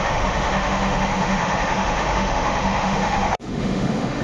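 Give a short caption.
Passenger train running, heard from inside the coach: a steady rumble and rail noise.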